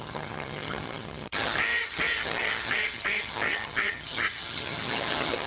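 Mallard ducks quacking: a run of about eight quacks in quick succession, starting about two seconds in. Before them there is a steady rushing noise that stops at a cut.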